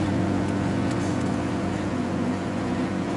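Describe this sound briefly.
IFB microwave oven running mid-cycle: a steady electrical hum with fan noise.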